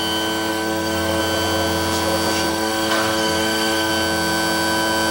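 Electric pump of the Jiotto Caspita's oil-hydraulic ride-height system running with a steady hum as it adjusts the car's height.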